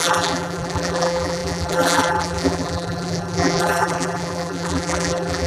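Air-bubble vegetable washing machine running: a steady motor hum under a constant wash of spraying, bubbling water. About every two seconds there is a short rushing noise as carrots slide down the stainless steel chute into the tank.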